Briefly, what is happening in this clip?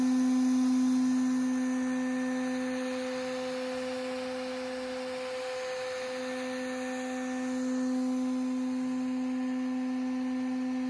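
Electric motor on a CNC motion-control test bench spinning up.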